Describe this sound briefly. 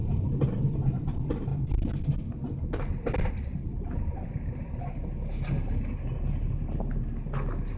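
Transit bus heard from inside the passenger cabin.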